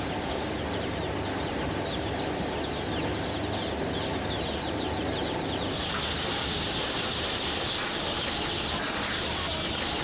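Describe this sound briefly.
Crowds of day-old chicks peeping constantly over the steady hum of hatchery conveyor machinery.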